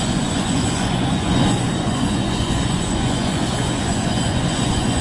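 Eurocopter Écureuil helicopter running on the ground with its main rotor turning: a steady turbine whine with a constant high tone over an even rush of engine and rotor noise.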